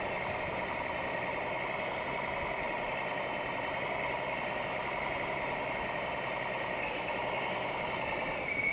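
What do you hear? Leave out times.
RC model truck's sound module playing a simulated truck diesel engine running steadily, over the busy noise of an exhibition hall.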